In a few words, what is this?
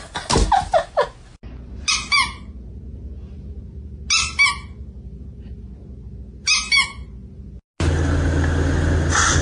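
dog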